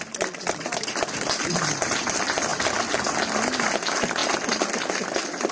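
A small crowd applauding: dense, steady clapping.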